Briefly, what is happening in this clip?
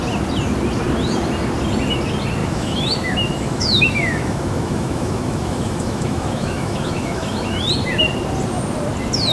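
Songbirds chirping in short, quick, sliding notes, scattered irregularly with a few brief flurries, over a steady hiss from the Canon T3i camera's recording.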